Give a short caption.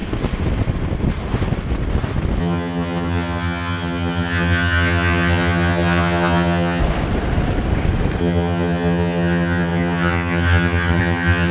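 Onboard sound of a Sodi RT8 rental kart at racing speed: its four-stroke engine running under load, with wind buffeting the microphone. A high whine comes and goes several times.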